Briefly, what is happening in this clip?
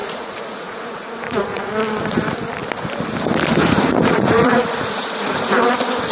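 A swarm of honeybees buzzing loudly and continuously as it is knocked off a small tree onto a sheet and into a box. A few sharp clicks and rustles of the branch and leaves being handled come through.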